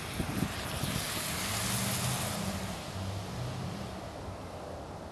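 A car passing by: tyre hiss swells to a peak two or two and a half seconds in and fades away, with a low engine hum underneath. A few short low thumps about half a second in.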